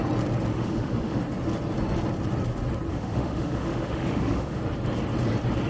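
Steady road noise inside a car driving on a wet highway, as picked up by a dashcam.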